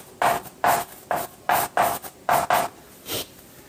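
Chalk writing a word on a blackboard: a run of short scratchy strokes that stops about three seconds in.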